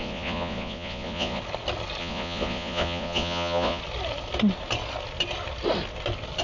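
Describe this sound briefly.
Sliced onions and green chillies sizzling in hot oil in a metal kadai, frying towards light brown, with a steel spatula scraping and clicking against the pan as they are stirred.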